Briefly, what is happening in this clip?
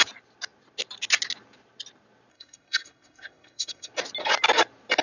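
Bolts being tightened on a metal standing-desk leg frame: scattered small clicks and scrapes of tool and metal parts.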